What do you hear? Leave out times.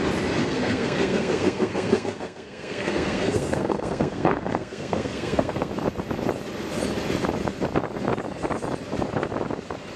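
Intermodal freight train of double-stack well cars and trailer flatcars rolling past, its wheels clacking over the rail joints.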